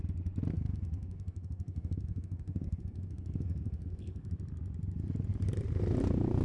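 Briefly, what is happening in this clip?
Kawasaki D-Tracker supermoto's single-cylinder engine running as the bike rides a rough dirt trail, with clattering knocks from the bike jolting over the ground.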